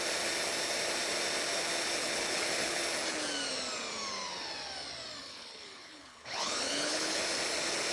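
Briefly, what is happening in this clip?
Makita 9403 4x24-inch belt sander running with a loud, steady whine while a wooden stick is pressed against the belt to grind it down. The motor is switched off and coasts down with falling pitch.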